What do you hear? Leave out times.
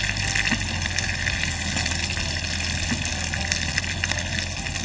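Steady sizzling hiss of vegetables sautéing in oil and butter in a frying pan, stirred with a spatula.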